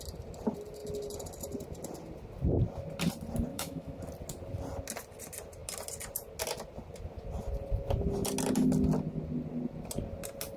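Irregular light metallic clicks and clinks of hand tools and 12 mm bolts as the bolts are refitted, with a busier run of handling noise about eight and a half seconds in.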